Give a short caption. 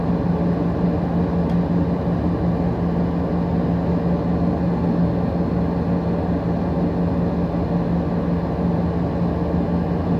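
Steady machine hum: a constant low drone over a soft hiss, unchanging in pitch and level.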